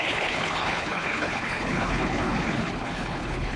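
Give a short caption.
Steady heavy-machinery noise in a large industrial workshop: a low rumble under a broad hiss, with no distinct events.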